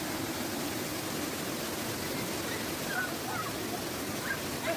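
Waterfall pouring into a rocky pool: a steady rush of falling water, with its character changing abruptly near the end.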